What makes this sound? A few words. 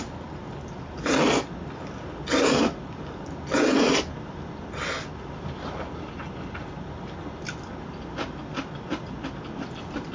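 noodle slurping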